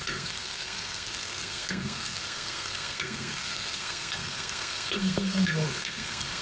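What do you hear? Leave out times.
Chicken breast pieces frying in a pan, a steady sizzling hiss, while a spatula stirs them with sharp clicks against the pan now and then.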